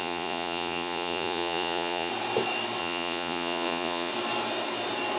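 A steady mechanical whir with a constant low hum, with one faint tap about two and a half seconds in.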